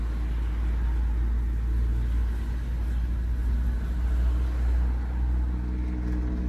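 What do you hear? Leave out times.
Old truck's diesel engine running with a steady low exhaust note.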